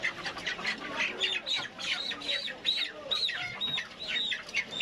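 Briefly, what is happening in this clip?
Chickens squawking over and over.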